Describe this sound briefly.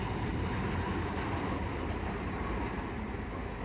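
Hiroshima Electric Railway 1000-series low-floor articulated tram running along street track and pulling away, its steady rumble slowly fading as it recedes.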